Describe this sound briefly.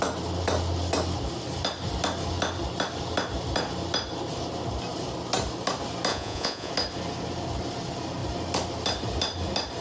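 Hand hammer striking hot steel on a small post anvil to forge a knife blade.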